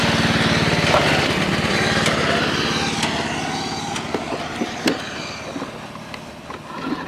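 Craftsman riding mower engine running with a steady firing rhythm, fading gradually as the mower pulls away, with a few sharp clicks in the second half.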